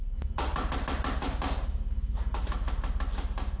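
Rapid knocking on a door with a fist, in two flurries of about a second each, over a steady low hum.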